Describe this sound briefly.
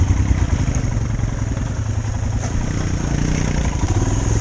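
Motorcycle engine running on a rough, muddy dirt track, recorded from the rider's onboard camera, with a few sharp knocks from the bike jolting over rocks.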